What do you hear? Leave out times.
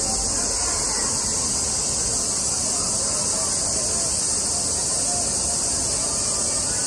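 Cicadas buzzing in a steady, high, unbroken drone.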